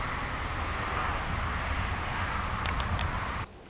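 Storm wind gusting through the trees, with wind buffeting the microphone. It cuts off sharply shortly before the end, followed by a click.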